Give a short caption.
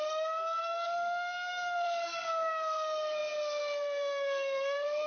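Federal Signal 2001-SRN rotating electromechanical outdoor warning siren sounding the attack signal used for a tornado warning, here as a test.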